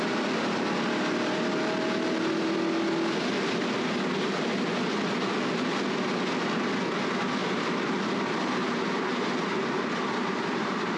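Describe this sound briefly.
Gen 3 6.0-litre LS V8 in a 1957 Chevy truck pulling away from a stop, heard from inside the cab.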